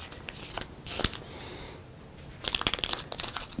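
Paper-backed iron-on fusible adhesive sheet crinkling as it is handled and cut with scissors, with scattered snips and a busier run of short crackly cuts in the last second or so.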